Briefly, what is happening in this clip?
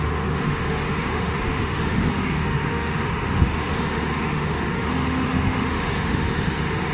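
JCB JS205 tracked excavator's diesel engine running steadily while it moves its boom and bucket.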